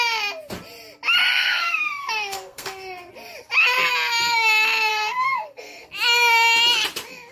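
A baby crying hard: four long, high wailing cries, broken by short gasps for breath.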